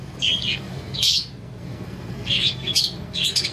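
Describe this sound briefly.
A flock of budgerigars and other small aviary birds chirping and chattering in quick, overlapping calls, with only brief lulls, over a steady low hum.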